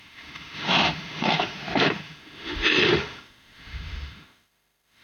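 Hands scooping a damp sand-and-cement mix out of a tub and dropping it into a steel brick mould: a handful of short gritty scrapes, about one a second.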